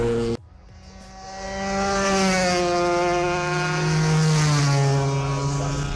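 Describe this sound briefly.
Racing motorcycle engines at high revs passing close, their pitch rising and falling through gear changes.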